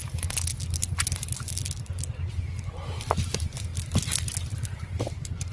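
Rustling and scattered small clicks from a cast net being handled on the ground, its mesh and weighted edge shifted by hand while fish are picked out, over a steady low rumble.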